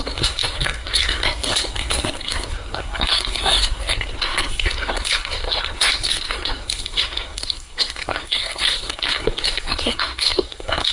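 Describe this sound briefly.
Close-miked chewing and biting of a person eating braised pig trotter and pig intestines: a dense, irregular run of mouth clicks and crunches.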